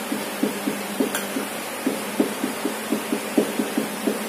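Marker pen writing on a whiteboard: a run of short, irregular soft taps as each symbol is stroked onto the board, over a steady faint room hiss, with one sharper click about a second in.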